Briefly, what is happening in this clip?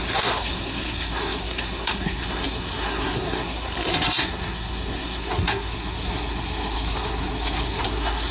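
JCB 3DX backhoe loader's diesel engine running steadily as its backhoe arm digs and dumps soil.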